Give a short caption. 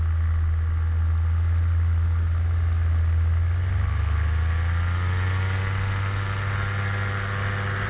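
Vittorazi Moster 185 paramotor's single-cylinder two-stroke engine and propeller running steadily in flight.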